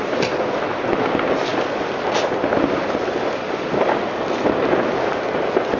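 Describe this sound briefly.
Many fireworks and firecrackers going off at once all over a town, blending into a steady crackling din.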